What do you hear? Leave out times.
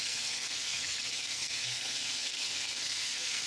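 Two breaded chicken fried steaks frying in hot oil in a cast-iron skillet: a steady sizzle.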